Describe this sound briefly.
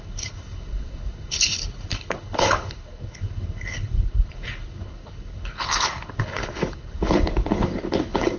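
Small plastic containers and packaging handled up close: intermittent crinkly tearing and rustling, with sharp plastic clicks, in short bursts separated by quiet gaps.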